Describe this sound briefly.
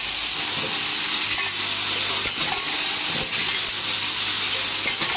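Automatic screw counting and packing machine running.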